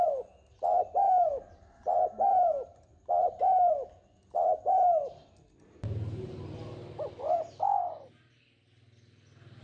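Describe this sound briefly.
Spotted dove cooing.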